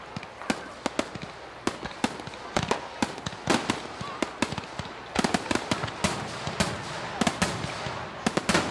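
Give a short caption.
Fireworks display: bangs and crackling bursts in quick, overlapping succession.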